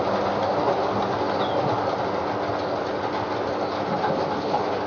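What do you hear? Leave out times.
Model train running on the layout's track: a steady rumble and clatter of wheels on rail over a constant hum.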